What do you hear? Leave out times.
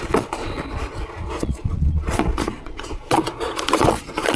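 Handling noises: scattered clicks, knocks and rustles as a cardboard parts box is picked up and opened.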